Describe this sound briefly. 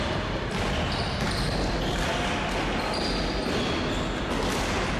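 Basketball game on a wooden gym floor: a ball bouncing and sneakers squeaking, with many short high squeaks scattered over echoing hall noise.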